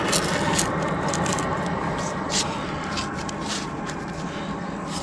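Steady low wind rumble on a helmet-mounted camera, with many short scrapes and clicks from the climber's taped hands and gear against the sandstone crack.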